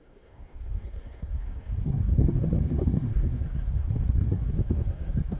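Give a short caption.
Small battery-powered handheld misting fan clicked on and running, its motor giving a steady high whine.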